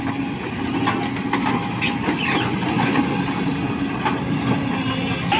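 Heavy diesel engine of a JCB crawler excavator running steadily as it works, with a few sharp metallic clanks from the machine.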